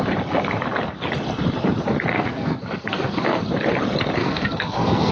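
Wind buffeting a motorcycle-mounted camera microphone while a Yamaha motorcycle rides along in traffic, its engine running under the rushing noise. The rushing eases about five seconds in.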